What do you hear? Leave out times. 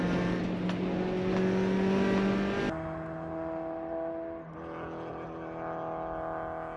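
Honda B16A2 four-cylinder engine of an EK Civic hatchback, breathing through an Integra Type R header and a Fujitsubo muffler, running under way at a steady, held note with small shifts in pitch, over road noise.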